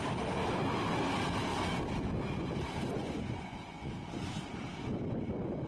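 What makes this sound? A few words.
freight train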